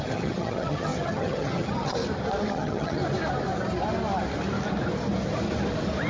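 Indistinct high children's voices and chatter over the steady background hum of an indoor ice rink, with one sharp knock about two seconds in.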